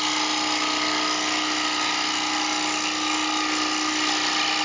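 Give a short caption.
Carbide-tipped hollowing tool, braced in a hollowing-system arm, cutting inside a wooden bowl spinning on a lathe.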